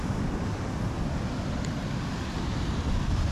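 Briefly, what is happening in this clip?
Wind buffeting the microphone: a steady, low, rumbling rush with no break.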